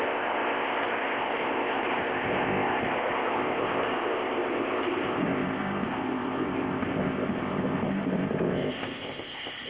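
Belgian SNCB electric passenger train running into a station and past at close range: a loud, steady rush of wheels and carriages. A few brief squeals sound about nine seconds in, as the noise drops.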